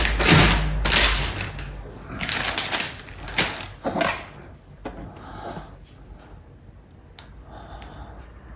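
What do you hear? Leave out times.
Plastic bags crinkling and rustling in irregular bursts as they are handled.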